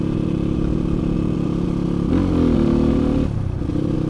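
Kawasaki KLX 150's single-cylinder four-stroke engine running steadily under way, its pitch rising a little over two seconds in, holding, then dropping about a second later. The engine is not bored up.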